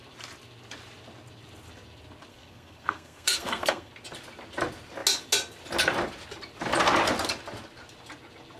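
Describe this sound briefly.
Microwave oven running with a low hum while a 35-watt low-pressure sodium bulb heats on its plate.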